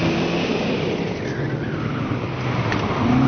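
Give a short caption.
Mazda MX-5 Miata's four-cylinder engine on an autocross run, heard from inside the car, its pitch rising and falling again and again as the throttle opens and closes through the course. The tires squeal at times through the turns.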